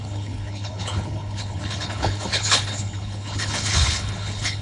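Scattered rustling and soft knocks of movement in a barn, loudest about halfway through and again near four seconds in, over a steady low hum.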